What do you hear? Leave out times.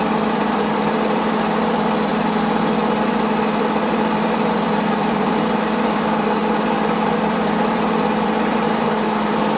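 Film projector running steadily: an even motor whir with a constant low hum, no change in speed.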